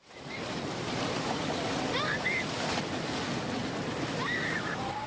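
Fast-moving floodwater rushing through a drainage channel: a steady, dense rush of water that starts suddenly about a quarter second in, with a few faint high glides over it.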